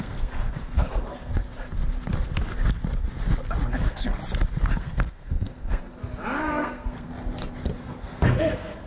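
Handling noise from a chest-mounted action camera on a running footballer: dense rumbling and irregular knocks from footsteps and body movement, over a steady low hum. A long drawn-out shout about six and a half seconds in, and another shorter call near the end.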